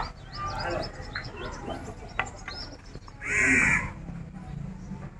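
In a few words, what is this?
crow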